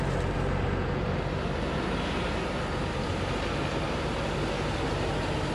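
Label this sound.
truck engine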